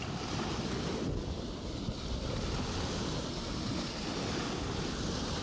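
Small waves washing up on a sandy shore, with wind buffeting the microphone.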